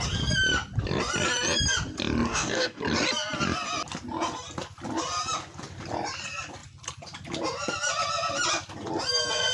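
Pigs squealing in repeated high, wavering cries, loudest about a second in and again near the end: hungry pigs crying out for their feed at feeding time.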